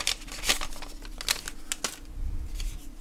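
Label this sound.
card pack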